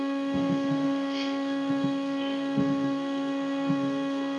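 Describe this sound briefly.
Steady electrical hum in the recording, one low tone with several higher tones stacked above it, with faint short irregular noises now and then.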